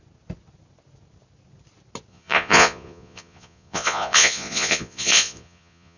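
Sharp clicks and clinks of small craft items handled on a desk. A few separate clicks come first, as the awl is set down. A quick rattling run of clicks follows near the end, as metal paper brads are picked out of a small plastic pot.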